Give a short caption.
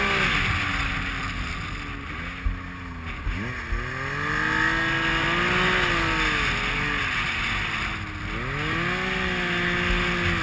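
Yamaha Nytro X-Ride snowmobile's four-stroke three-cylinder engine revving up and easing off over and over as it ploughs through deep powder snow, over a rushing noise and occasional sharp knocks.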